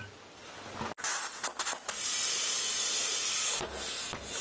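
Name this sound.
air hose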